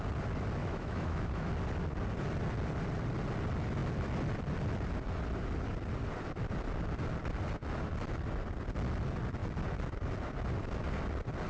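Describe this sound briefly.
Heavy wind rushing over the microphone of a Suzuki scooter riding at highway speed, around 80 km/h, with road and engine noise underneath.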